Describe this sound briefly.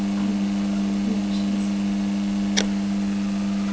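Steady electrical hum.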